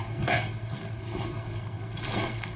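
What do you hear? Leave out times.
A metal utensil stirring a mayonnaise-dressed salad in a ceramic bowl: soft squishing.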